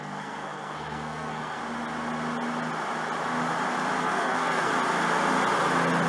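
CrossCountry Voyager diesel multiple unit moving along the platform, its underfloor diesel engines humming with a steady low note over the rumble of the coaches, getting louder as the cars come by.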